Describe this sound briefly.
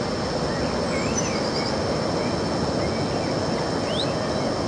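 Riverside outdoor ambience: small birds give scattered short chirps and calls over a steady rushing background noise.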